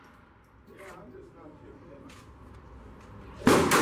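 Phoenix HP22A .22 LR pistol fired twice in quick succession near the end, each shot ringing out with a long echo in the indoor range. Before that, the echo of the previous shots dies away.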